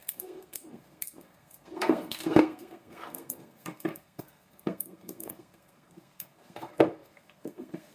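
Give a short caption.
Pliers tearing the welded nickel strips off 18650 lithium-ion cells while pulling a laptop battery pack apart: irregular metallic clicks, scrapes and clinks, with a few louder bursts of clatter.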